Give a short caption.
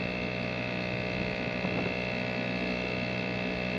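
British Seagull two-stroke outboard motor running at a steady, unchanging speed.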